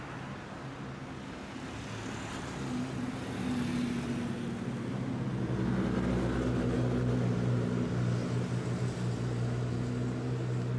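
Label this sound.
car engine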